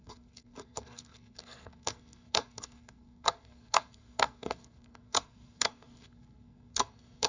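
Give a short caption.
Scissors cutting through a slime-filled rubber balloon.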